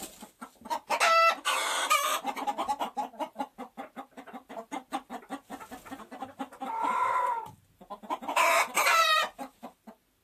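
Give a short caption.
Chickens clucking and squawking in quick repeated runs.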